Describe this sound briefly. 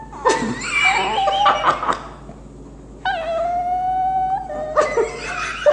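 Small dog making high-pitched whines and squeals while tugging a toy in a tug of war with another dog.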